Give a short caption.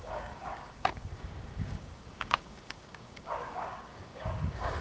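Eight-week-old Siberian husky puppy giving several short, high cries spread through the stretch, with a few sharp clicks.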